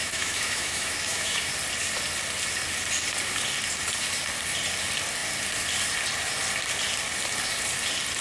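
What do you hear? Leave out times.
Steady rainfall: an even, soft hiss of rain with scattered drops ticking.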